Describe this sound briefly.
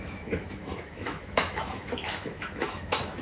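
Close-up eating sounds: chewing and lip smacks, with scattered sharp clicks of fingers working rice and food on a plate.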